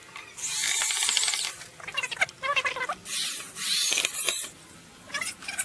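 Electric drill run in several short bursts of about a second each, its motor whine rising and falling as it spins up and stops.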